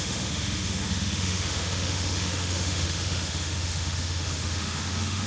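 Steady low hum of an engine running at idle, over a background hiss.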